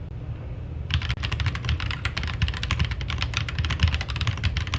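Fast random typing on a stock, unmodded Feker Alice 80 gasket-mounted mechanical keyboard. A rapid stream of key clacks starts about a second in.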